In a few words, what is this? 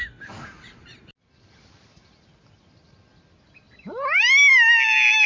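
cat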